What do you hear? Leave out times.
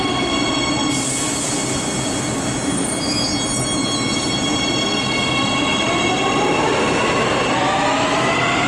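Warsaw metro trains' electric traction motors whining in a set of stacked tones, with rail and wheel noise.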